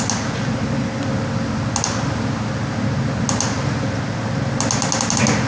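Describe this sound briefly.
Computer mouse clicking at a few scattered moments.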